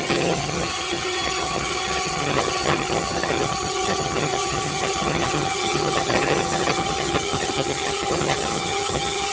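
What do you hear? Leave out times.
Electric hand mixer beating eggs and softened butter in a mixing bowl.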